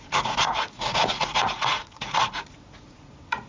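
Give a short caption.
Kitchen knife cutting vegetables on a wooden cutting board.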